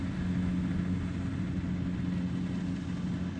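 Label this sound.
combine harvester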